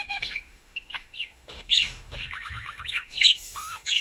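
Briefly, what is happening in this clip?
Budgerigars chirping and squawking in quick, chattering calls.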